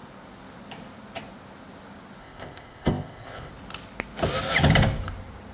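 Cordless drill driver running a screw in to fasten a replacement pressure sensor to the washing machine's frame. Its loudest run comes about four seconds in and lasts under a second. Before it there are a few clicks and a shorter burst.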